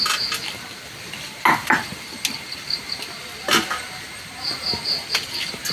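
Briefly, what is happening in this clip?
Crickets chirping steadily in the background.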